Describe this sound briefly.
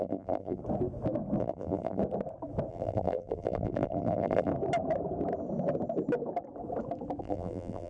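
Underwater noise picked up through a camera housing as a diver works along a boat hull: a continuous rumbling, gurgling wash of bubbles and movement against the hull.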